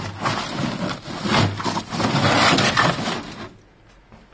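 Canvas sheet and plastic bin bags rustling and crinkling as they are pulled aside by hand. The rustling stops suddenly about three and a half seconds in.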